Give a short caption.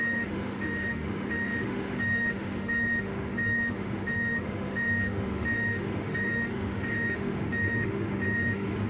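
Reversing alarm of a John Deere 670GP motor grader beeping steadily over its running diesel engine as the grader backs up. Both grow louder as it comes closer.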